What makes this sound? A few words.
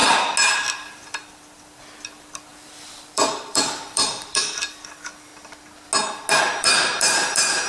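hammer and punch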